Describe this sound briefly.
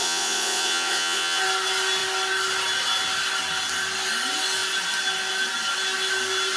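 Cordless handheld vacuum cleaner running steadily: a constant motor whine over a rush of air, its pitch holding while it is pushed over carpet and tile floor.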